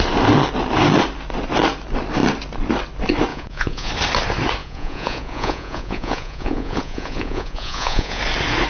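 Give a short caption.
Shaved ice being bitten, crunched and chewed close to a clip-on microphone, a dense, irregular run of sharp crunches throughout.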